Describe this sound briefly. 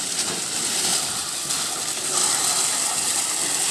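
Concrete boom pump running steadily while wet concrete pours from the boom hose onto the slab and is worked with shovels: a continuous mechanical noise with a few sharp clicks.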